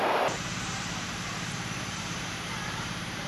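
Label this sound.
steam locomotive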